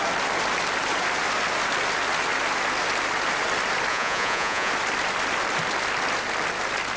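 Studio audience applauding and laughing in a steady round of clapping after a joke's punchline, easing off near the end.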